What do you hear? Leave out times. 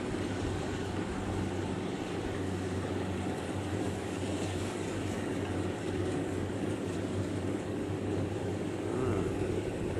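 Kubota DC-70 combine harvester's diesel engine and threshing machinery running steadily while it cuts rice, a constant machine hum.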